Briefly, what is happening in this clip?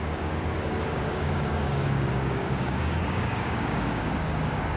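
NSW 81 class diesel-electric locomotive running as it approaches at the head of a coal train: a steady, loud diesel engine drone whose pitch wavers slowly, over a rumbling haze of train noise.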